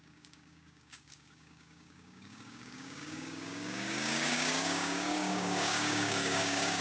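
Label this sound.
4x4 engine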